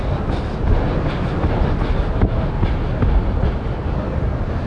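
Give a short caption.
Steady low rumble of wind on a running GoPro's microphone, with scattered sharp knocks and thumps.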